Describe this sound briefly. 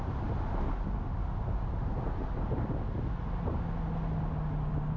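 Mercedes-Benz SL65 AMG's twin-turbo 6.0-litre V12 on the move with road noise. The revs fall away as the car slows and settle low and steady.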